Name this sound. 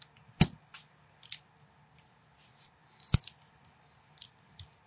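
lego bricks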